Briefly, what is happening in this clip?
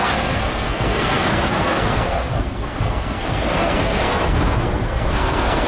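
Small sea waves washing up and draining back on a sandy shore.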